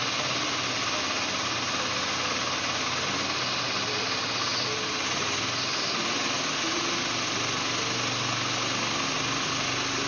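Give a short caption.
A vacuum cleaner runs with a steady loud hiss, drawing air through a small Lego vacuum engine to drive its piston and flywheel.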